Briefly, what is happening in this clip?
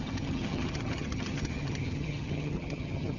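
Mountain bike riding over a dirt track: wind rumbling steadily on the microphone, with the knobby tyre rolling on dirt and many small clicks and rattles from the bike over stones.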